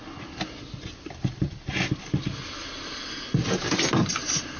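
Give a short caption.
Small clicks and taps of hands handling a trimmer's carburetor throttle cable and small parts on a workbench.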